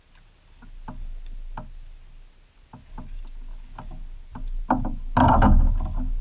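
Fishing rod, reel and line being handled aboard a plastic kayak: scattered light clicks and knocks, then a louder rough rustle for about a second, about five seconds in.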